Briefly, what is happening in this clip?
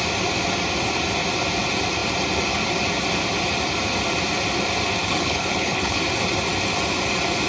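Pink noise test signal playing steadily from a small Sony three-way bookshelf speaker, an even, unbroken rushing hiss across all pitches, used to measure sound level at a listening seat.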